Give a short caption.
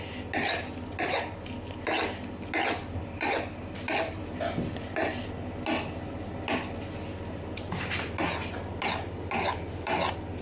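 Knife blade scraping and tapping along the rim of a glass baking dish, cutting off overhanging shortcrust pastry.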